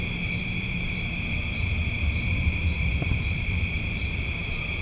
In the jungle outside Quibdo, Colombia - jungel1
Recording from jungle outside Quibdo, Colombia